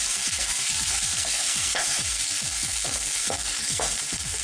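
Mashed fava beans sizzling in a nonstick frying pan while a wooden spatula stirs and scrapes them around the pan in repeated strokes, with a few light clicks.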